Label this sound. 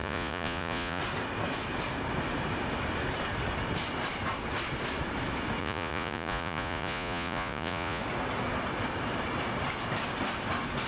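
freight train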